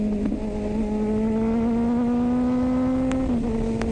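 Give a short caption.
Kawasaki Z900's inline-four engine accelerating hard through the gears, heard from on board.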